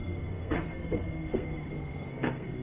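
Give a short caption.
Inside a Keikyu New 1000 series train.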